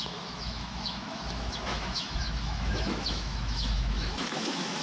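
Small birds chirping faintly and repeatedly over a low wind rumble on the microphone, which drops away near the end.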